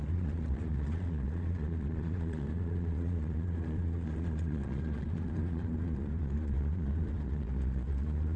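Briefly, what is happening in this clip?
Cabin noise of a Boeing 737 MAX 8 decelerating on the runway just after touchdown: a loud, steady rumble.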